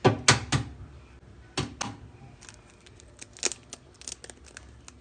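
A hen's egg tapped against a stainless steel mixing bowl and cracked open one-handed: a few sharp knocks in the first two seconds, then smaller clicks and crackles from the shell.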